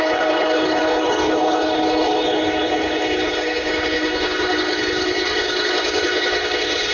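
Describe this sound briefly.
Lead Norfolk Southern diesel locomotive's air horn sounding the grade-crossing pattern: long, long, short.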